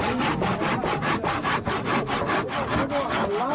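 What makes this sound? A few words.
hand saw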